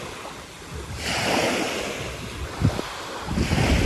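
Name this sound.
waves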